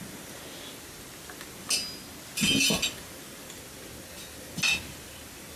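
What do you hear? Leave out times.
A metal ladle clinking and knocking against a cooking pan while a soup is stirred.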